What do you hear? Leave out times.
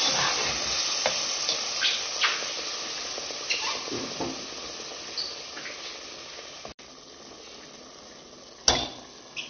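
A metal spoon scraping and stirring dry ground walnuts in a nonstick pot, in scattered strokes.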